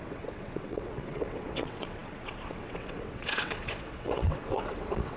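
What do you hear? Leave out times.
Close-up eating sounds.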